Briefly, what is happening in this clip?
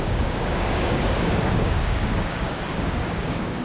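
Ocean surf breaking and washing up a sandy beach, with wind buffeting the microphone in a steady low rumble.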